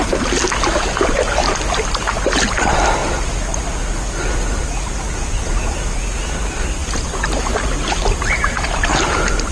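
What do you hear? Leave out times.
Kayak paddle working calm river water.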